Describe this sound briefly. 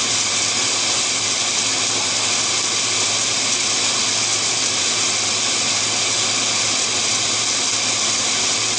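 Submerged arc welding station running: a steady rushing hiss, most likely the flux recovery vacuum drawing up flux, over a low electrical hum from the welding equipment, with no change throughout.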